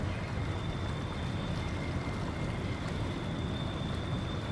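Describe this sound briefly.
Steady low rumble of a long intermodal freight train crossing a steel trestle bridge, mixed with the rush of the creek's water. Faint high-pitched squeals come and go on top.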